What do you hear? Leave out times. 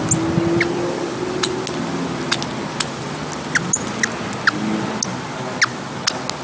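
Female northern cardinal pecking and cracking birdseed on a hard concrete ledge close to the microphone.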